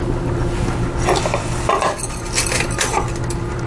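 Laboratory overhead stirrer starting a batch, running with a steady low hum. A handful of sharp glass-and-metal clinks fall between about one and three seconds in as the stirrer and beaker are handled.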